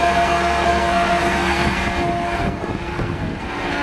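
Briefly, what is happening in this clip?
WDM2A diesel-electric locomotive with an ALCO 16-cylinder engine, sounding its horn in several blasts on two notes as it approaches at speed.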